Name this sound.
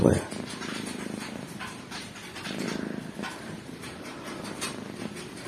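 cat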